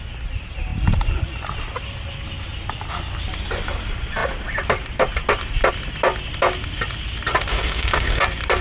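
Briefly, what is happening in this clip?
Charcoal being stirred with a stick in a metal barbecue grill.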